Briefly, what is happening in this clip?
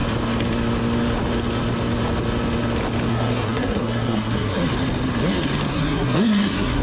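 Sport motorcycle engine heard from the rider's position.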